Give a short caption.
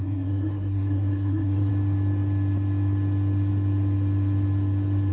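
Boat engine running steadily at cruising speed, heard from inside the covered passenger boat as a loud, even drone that holds one pitch throughout.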